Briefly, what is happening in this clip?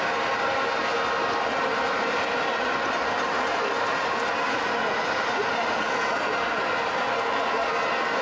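Steady din of a large stadium crowd, an even wash of many voices and noise with no single standout event.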